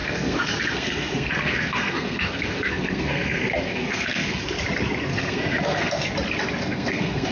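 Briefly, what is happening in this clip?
Pork rib strips deep-frying in a wok of hot oil, sizzling and crackling, with a range tap running steadily into a pot on the back burner.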